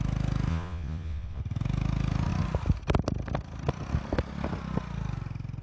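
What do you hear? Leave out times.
Honda motorcycle's small single-cylinder engine revving hard in repeated bursts, easing off and picking up again several times, while the rear tyre spins and digs into the dirt.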